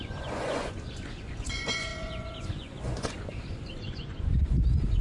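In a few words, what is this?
bell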